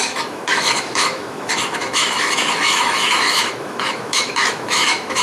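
A spoon scraping and stirring around a stainless steel frying pan in quick repeated strokes, about three a second, mixing a gochujang sauce until the paste dissolves.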